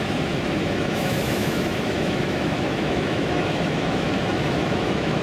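Model train running past on a layout, a steady rail running noise, over the general noise of a busy exhibition hall.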